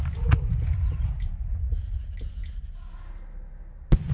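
Fireworks going off at night. A sharp bang comes about half a second in, and a loud bang near the end as a shell bursts. A low rumble follows each bang.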